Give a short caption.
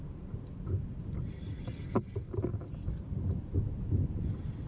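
Sounds of a kayak on the water.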